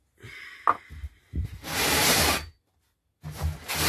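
Close-up handling noise as the camper's seat cushions and lace curtain are moved about: a sharp click about a second in, a loud fabric rustle lasting about a second, then a few soft knocks near the end.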